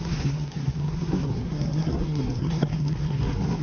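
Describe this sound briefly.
Wind rushing over an action camera's microphone, mixed with the rumble of mountain-bike tyres rolling fast over a slushy, snow-patched dirt road. It is a steady, unbroken noise.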